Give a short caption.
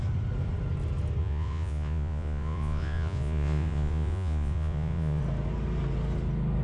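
Off-road vehicle engine running at low trail speed.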